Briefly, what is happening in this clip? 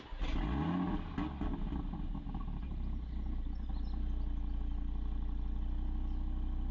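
Audi RS3 8V's turbocharged 2.5-litre five-cylinder heard through its RS exhaust in Dynamic valve mode.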